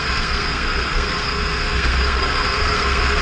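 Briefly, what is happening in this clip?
Dual-sport motorcycle engine running steadily while riding on a gravel road, with a heavy wind rumble on the helmet-mounted microphone.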